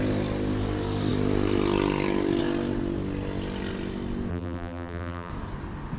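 A motor vehicle driving past: a steady engine note with road hiss that swells to its loudest about one and a half seconds in, then fades away.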